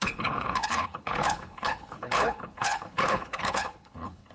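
A thin car trim strip scraping and rubbing against the jaw of a steel bench vise in a quick, irregular series of strokes, about two a second. The strokes stop shortly before the end.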